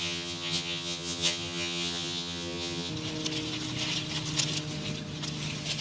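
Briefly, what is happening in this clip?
Lettuce leaves being picked by hand: soft scattered snaps and rustles of the leaves.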